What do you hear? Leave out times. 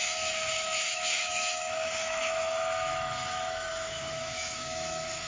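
Firefighting water spraying onto a burning pickup truck's cab: a steady hiss, with a steady whining tone alongside it.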